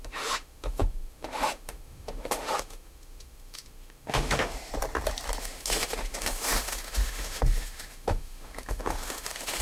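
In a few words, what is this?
card box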